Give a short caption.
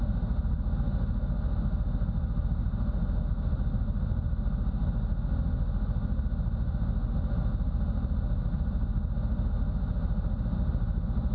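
Bushby Mustang II light aircraft's piston engine and propeller running steadily, heard from inside the cockpit on final approach.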